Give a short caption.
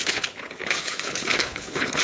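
Stiff paper rustling and crinkling in irregular bursts as a folded paper test target is pulled out and unfolded by hand.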